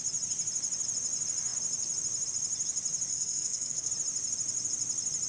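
Crickets chirping in a steady, high-pitched trill with a fast even pulse.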